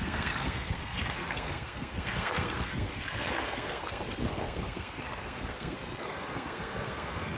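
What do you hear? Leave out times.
Small sea waves washing and splashing in the shallows.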